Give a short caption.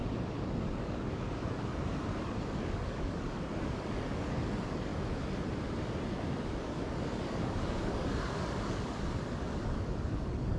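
Surf breaking and washing up the beach, a steady rush of noise, with wind on the microphone.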